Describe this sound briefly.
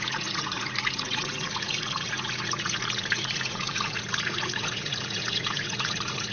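Water trickling and splashing steadily from a terrarium's small pump-driven waterfall, over a steady low hum.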